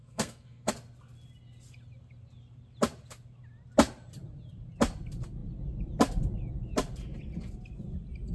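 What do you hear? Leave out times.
A run of sharp knocks.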